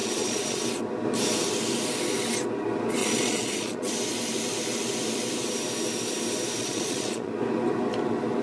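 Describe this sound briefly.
Power sanding: a cordless drill spins a sanding pad against a cedar bowl turning on the lathe, giving a steady abrasive hiss over a faint motor hum. The hiss drops out briefly a few times.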